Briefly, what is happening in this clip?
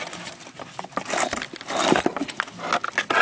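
Irregular handling noises: clicks, knocks and short scrapes of plastic cam-lock caps, plugs and hose fittings being worked loose and set down.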